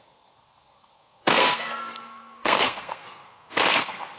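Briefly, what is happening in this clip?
Eight shots from a Benelli M2 semi-automatic shotgun firing double-aught buckshot.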